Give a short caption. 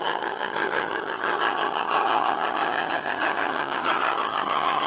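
Recorded steam-exhaust chuffs of a Southern Railway Q1 0-6-0, played by a Loksound 5 DCC sound decoder through a Hornby OO model's speaker, beating in a steady rhythm that grows louder as the model approaches.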